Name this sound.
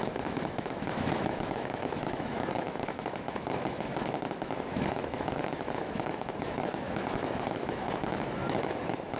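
fireworks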